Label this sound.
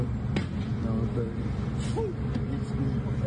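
bus engine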